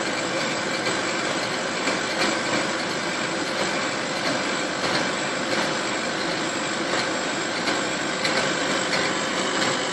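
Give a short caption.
Laser engraving machine running while it engraves a glass on its rotary attachment: a steady mechanical whir and hum that keeps an even level throughout.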